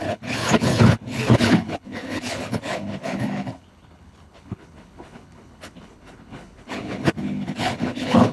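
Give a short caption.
Knocks and clicks of a speaker being fitted into a wooden cabinet.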